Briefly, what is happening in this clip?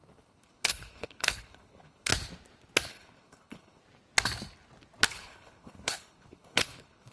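A bow saw's metal frame struck against dead, dry conifer branches, knocking them off.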